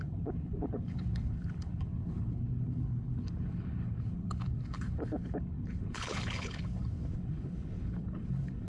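Kayak on open water: a steady low rumble of water and wind around the hull, with scattered light clicks and knocks and a short rushing noise about six seconds in.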